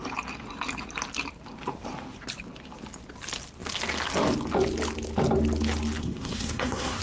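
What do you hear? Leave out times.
Close-miked wet eating sounds: biting and chewing sauce-glazed fried chicken and slurping and chewing black-bean-sauce instant noodles, full of small sticky smacks and clicks.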